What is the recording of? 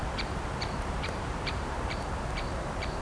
Soundscapes > Nature
Recorded that sound by myself with Recorder - H1 Essential